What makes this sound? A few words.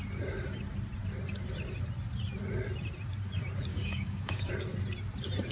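golf club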